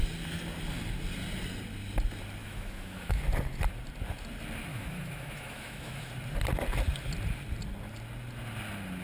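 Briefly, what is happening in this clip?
Sea-Doo GTI personal watercraft engine revving up and down as the throttle changes while riding over waves. Several sharp smacks are heard where the hull slams down onto the water.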